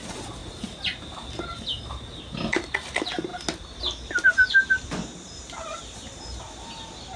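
Scattered farm-animal calls around a pig pen, with a few sharp knocks about two and a half seconds in and a quick run of about five short high notes just past halfway.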